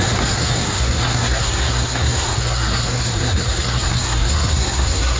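Steady outdoor ambience: a constant high-pitched insect trill over a low rumble.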